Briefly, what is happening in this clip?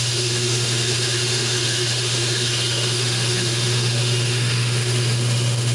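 Wood lathe running, a steady motor hum under the hiss and scrape of a carbide turning tool cutting a spinning bark-on log blank, with frequent short clicks in the cut.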